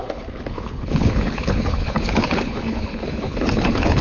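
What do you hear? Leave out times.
Mountain bike running down a rough dirt and rock trail: tyre rumble and rattling of the bike, with wind buffeting the action camera's microphone.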